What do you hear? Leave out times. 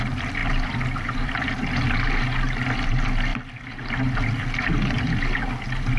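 Water splashing and rushing along a K1 racing kayak under paddle, with many irregular sharp splashes over a steady low rumble.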